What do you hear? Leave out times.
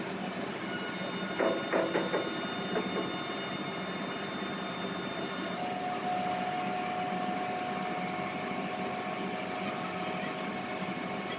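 A machine running steadily.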